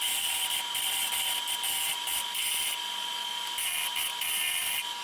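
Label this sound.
wood lathe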